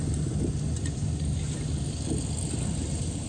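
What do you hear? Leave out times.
Car engine and tyre noise heard from inside the cabin while driving on wet pavement: a steady low rumble under tyre hiss.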